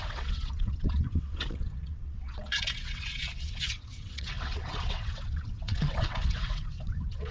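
Water trickling and sloshing in a shallow rock pool as hands reach into it and lift out, with a brighter splash about two and a half seconds in.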